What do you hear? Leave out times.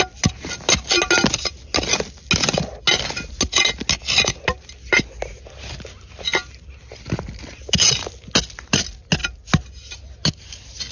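Many sharp clinks and clicks of small hard objects knocking together. They come in two busy spells.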